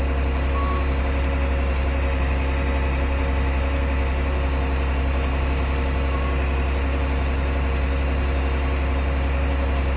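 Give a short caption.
Tractor engine running steadily under way, heard from inside the cab.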